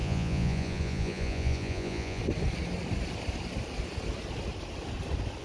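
Steady rushing background noise with a faint low hum, and one short click about two seconds in.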